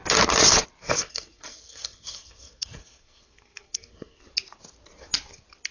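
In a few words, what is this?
paper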